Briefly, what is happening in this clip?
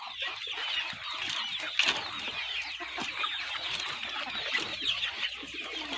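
A flock of young Golden Misri chickens clucking and chirping as they feed together at a grain tray, with many small pecking clicks.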